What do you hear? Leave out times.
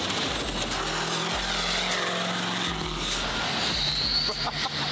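Hummer driving hard across the lot, its engine running under heavy throttle.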